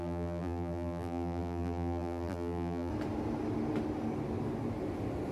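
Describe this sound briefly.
Ship's engines running on a moored car ferry.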